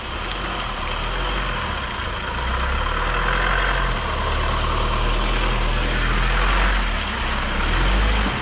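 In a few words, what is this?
van engine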